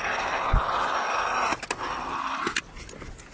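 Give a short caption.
Metal lathe running while a twist drill held in the tailstock drill chuck bores into the workpiece.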